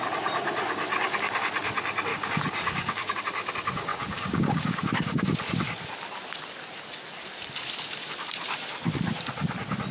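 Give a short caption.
Bernese mountain dog panting in quick, even breaths.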